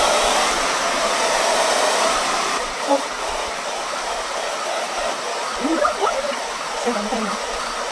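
A DevaDryer hair dryer with a diffuser attachment blows steadily on medium speed and heat while curly hair is scrunched into the diffuser. It eases a little about two and a half seconds in, swells briefly louder just before the end, and then cuts off.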